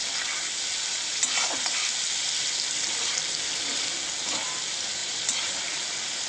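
Paneer cubes sizzling steadily as they shallow-fry in hot oil in a kadai, with a slotted metal spatula scraping and turning them against the pan a few times.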